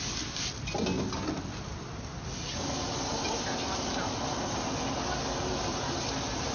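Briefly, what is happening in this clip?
Food sizzling in a hot wok during stir-frying, with a metal ladle scraping and stirring. Repeated sharp clacks of the ladle striking the wok are heard throughout.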